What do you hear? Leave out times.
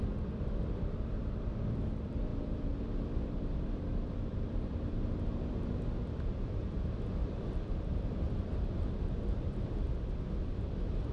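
Onboard sound of two twin-turbocharged engines, an Audi RS6 5.0 V10 and a BMW M5 4.4 V8, at full-throttle acceleration.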